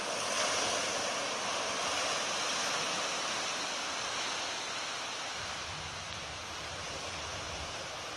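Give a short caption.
Thunderstorm ambience: a steady rushing noise that swells and eases.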